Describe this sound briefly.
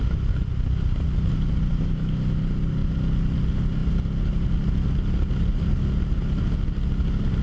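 2013 Harley-Davidson V-Rod Muscle's liquid-cooled V-twin running steadily at cruising speed, with wind noise on the microphone.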